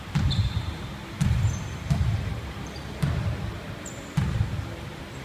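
Basketball bounced on a wooden gym floor, six dribbles about a second apart, each thump ringing in the large hall, as a player dribbles at the free-throw line before shooting. A few short high squeaks come in between the bounces.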